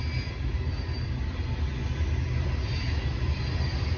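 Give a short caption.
Loaded coal hopper cars of a freight train rolling past with a steady low rumble, with faint high wheel squeal coming and going.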